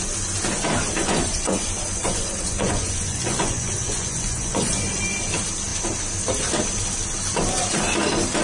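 Wooden spatula stirring beef curry in a metal pot, with irregular knocks and scrapes against the pot over a steady sizzle from the curry, a cup of water just added.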